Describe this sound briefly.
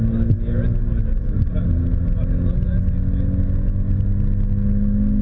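Toyota 86's 2.0-litre flat-four engine heard from inside the cabin under hard driving, its note climbing and falling again and again through the gears, over a heavy steady rumble of road and tyre noise.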